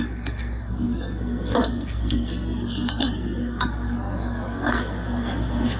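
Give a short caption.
Metal scrapers scraping across frozen Coca-Cola ice cream base on the steel cold pan of a rolled ice cream machine, with several sharp clicks of metal blade on metal pan. A steady low hum runs underneath.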